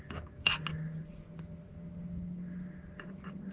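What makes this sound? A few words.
fork on glass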